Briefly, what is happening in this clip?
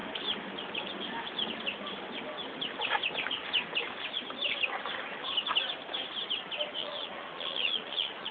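Young chickens about three weeks old peeping: many short, high, falling peeps in quick runs with brief lulls.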